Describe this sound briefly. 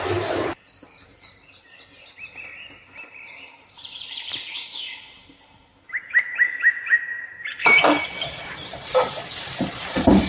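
Butter sizzling in a hot non-stick pan.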